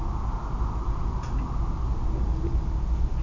얼음에 갇힌 부두 pier stuck in the ice
This winter the entire surface of Chuncheon lake froze over substantially for several weeks.
강원도, 대한민국